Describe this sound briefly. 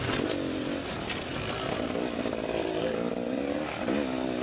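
Dirt bike engine being ridden hard on a trail, its pitch rising and falling again and again with the throttle.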